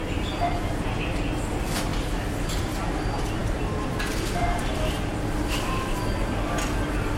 Maribor, Europark - shopping center walk
a short walk through the usual shopping center madness. the narratives of these places is almost the same everwhere, and so are the sounds.
(SD702 DPA4060)